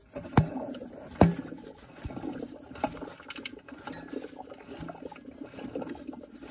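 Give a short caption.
Close rustling and scraping of a hand and phone moving around a flex plate and torque converter bolts.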